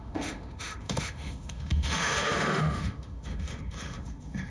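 A marker drawn along a steel sheet, tracing out a layout line: a knock about two seconds in, then one scratchy stroke lasting about a second, with a few light clicks around it.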